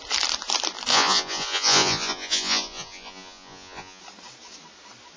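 A trading card pack wrapper crinkling and tearing as it is ripped open, with the sharpest crackles about one and two seconds in, then softer rustling as the cards are pulled out and handled.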